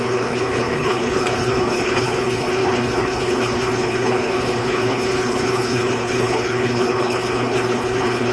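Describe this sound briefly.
A vintage Shopsmith 10ER running steadily under power: its AC motor runs at a constant 1725 RPM and drives the headstock through the speed changer and slow-speed pulley reduction. It gives an even, steady hum with a few held tones.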